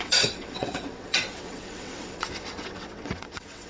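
A metal fork clinking against a ceramic plate. There are two sharp clinks within the first second and a half, then a few fainter taps.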